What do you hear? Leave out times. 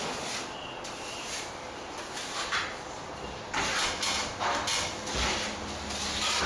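Lime mortar being scraped out of a plastic bucket and worked onto brickwork by hand.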